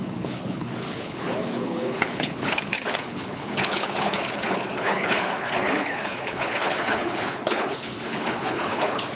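Bakery work noise: repeated clatter and knocks of metal sheet pans and racks being handled, over a steady low machinery hum.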